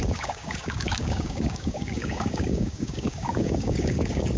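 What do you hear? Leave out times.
Wind rumbling on the microphone over lake water lapping at the shore, with a few small splashes and ticks.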